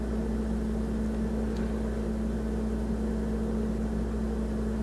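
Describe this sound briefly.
Steady low electrical-sounding hum with a faint hiss: room tone.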